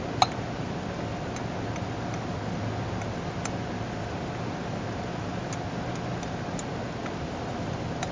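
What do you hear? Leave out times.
Filtered liquid dripping from a glass funnel's stem into a small glass beaker: about ten light, irregular plinks over a steady background hiss.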